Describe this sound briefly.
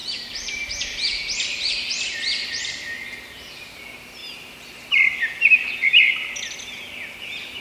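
Birds chirping in quick bursts of chatter, four louder bouts with quieter chirping between.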